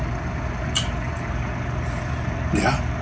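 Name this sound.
room hum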